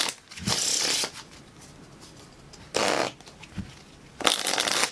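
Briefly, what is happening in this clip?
A deck of linen-finish Triumph playing cards riffle-shuffled in the hands.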